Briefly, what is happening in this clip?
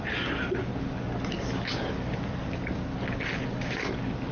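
Person eating snow crab legs by hand without scissors: short, scattered crackles and clicks of shell breaking, with chewing and mouth sounds as the meat is pulled out.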